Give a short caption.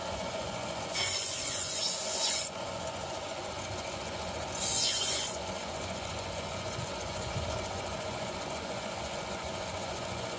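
Blade being ground on a running small belt sander.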